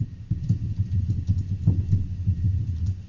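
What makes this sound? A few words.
keyboard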